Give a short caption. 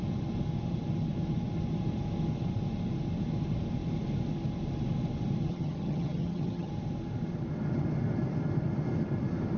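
Steady jet cabin noise inside a Boeing 777-300ER climbing after takeoff, heard from a window seat beside the GE90 engine: a loud, even, low-pitched rush of engine and airflow.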